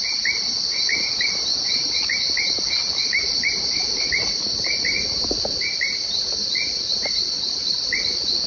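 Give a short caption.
Forest insects such as crickets trilling steadily at a high pitch.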